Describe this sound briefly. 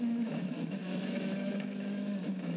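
Engine of a WRC rally car heard from inside the cabin, running hard at high revs.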